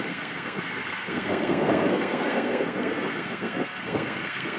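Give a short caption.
Farm tractor running in the field with wind buffeting the microphone, the noise swelling and easing in gusts.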